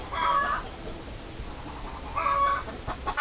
Symondsbury, UK - Chicken and Crow Chorus
Chicken and Crow Chorus, Quarr Lane, Symondsbury
Walking up one of West Dorset's iconic sunken lanes, we were suddenly assailed by a curious chorus of birds
Bridport, UK, 18 July 2016